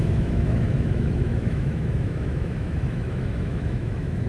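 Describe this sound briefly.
Steady low rumble of street traffic.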